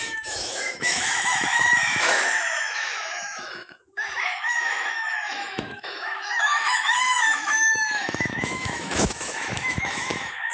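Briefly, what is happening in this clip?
Chickens clucking on and off.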